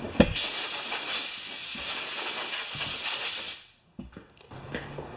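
Compressed-air blow gun on an air hose, blowing a steady hiss for about three seconds, then cutting off sharply.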